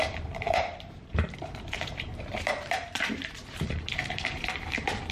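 Stainless steel drinking tumblers clinking against each other as they are handled out of their wrapping: about five sharp metallic clinks with a brief ring. Rustling of the wrapping comes in during the last second or two.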